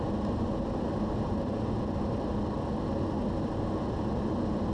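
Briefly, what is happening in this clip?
Steady flight-deck noise of a Boeing 737 on approach: airflow and engine noise with a low steady hum, unchanging throughout.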